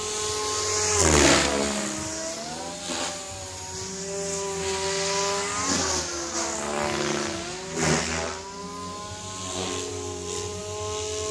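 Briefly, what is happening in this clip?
Goblin 500 electric RC helicopter flying 3D manoeuvres: the whine of its Compass Atom 500 motor and the buzz of its main rotor swoop up and down in pitch again and again.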